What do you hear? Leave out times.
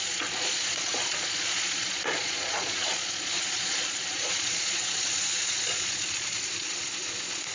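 Chopped okra sizzling in oil in a pan, stirred with a slotted metal spatula. Scattered clicks and taps come as the spatula scrapes against the pan.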